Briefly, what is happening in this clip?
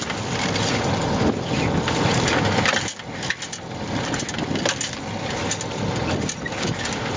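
Sailboat's sail flapping in the wind, with wind buffeting the microphone: a loud, continuous rush full of rapid cracks and rattles.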